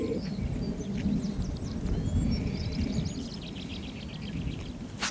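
Outdoor ambience: many faint small-bird chirps and twitters over a low, uneven rumble, with a single sharp click near the end.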